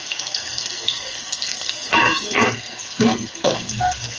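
Sliced onions sizzling quietly as they fry in hot oil in a metal kadai. From about two seconds in, a perforated metal skimmer stirs them, knocking and scraping against the pan about five times.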